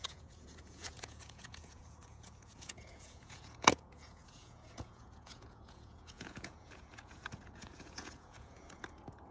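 Hands opening a clear hard-plastic lure package: scattered small clicks and crinkles of the plastic, with one sharp click about three and a half seconds in.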